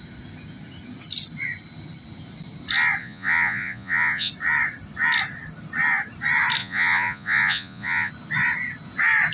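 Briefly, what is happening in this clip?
Crows cawing over and over.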